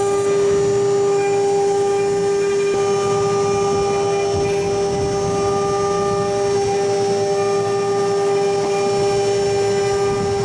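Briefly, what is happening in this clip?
Multi-spindle CNC router with rotary axes carving: the spindle motors run with a steady high-pitched whine, over a rough cutting noise as the bits mill the turning workpieces.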